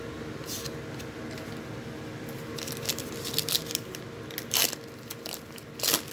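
Trading cards being handled, then a foil card-pack wrapper crinkling and tearing open in a run of sharp crackles during the second half, over a steady low hum.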